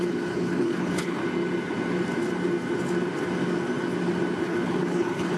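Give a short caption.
Boeing 737-800's CFM56-7B jet engines running at low taxi power, heard inside the cabin as a steady hum with a few steady tones, while the airliner taxis.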